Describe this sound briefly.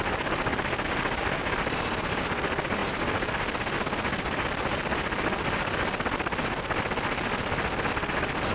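Loud, steady, harsh noise recorded by a RunCam 2 action camera's built-in microphone on a flying RC aircraft, with a thin steady whine running through it. It is the 'horrible sound' that drowns out the motors and propellers, which the owner suspects is a hardware or firmware fault in the camera.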